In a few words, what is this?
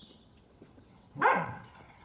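dog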